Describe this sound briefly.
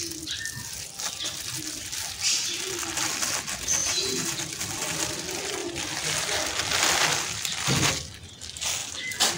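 A dove cooing in a long series of short, repeated notes, with small birds chirping higher now and then.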